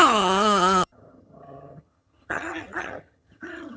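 A Chihuahua gives a loud, drawn-out growl with a wavering pitch for about a second, cut off suddenly. Then come quieter, broken growls during a tug-of-war game with a cloth.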